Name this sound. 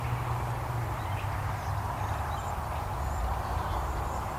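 birds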